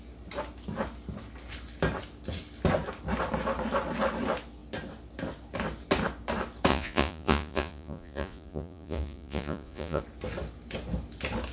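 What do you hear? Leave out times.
A spoon stirring and scraping fried rice in a skillet.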